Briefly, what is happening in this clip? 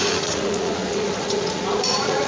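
Metal vessels clinking and water splashing at the foot of a temple idol, over a steady low hum.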